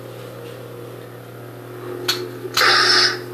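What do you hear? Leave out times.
Ultimate Works Bors Dragonslayer lightsaber's sound board humming steadily.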